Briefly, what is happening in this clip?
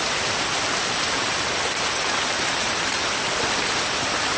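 Steady rain falling in rainforest, an even hiss with scattered small drip clicks.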